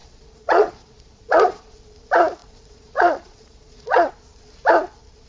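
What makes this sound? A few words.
dog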